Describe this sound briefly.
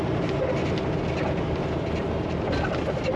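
Semi-truck's diesel engine running steadily at low road speed, heard from inside the cab as a low drone, with occasional small clicks and squeaks from the cab.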